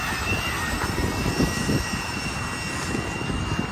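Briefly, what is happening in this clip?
An aircraft engine passing over with a steady high whine.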